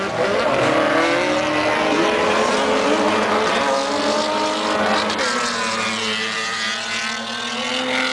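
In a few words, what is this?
drift car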